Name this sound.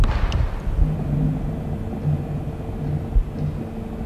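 rumble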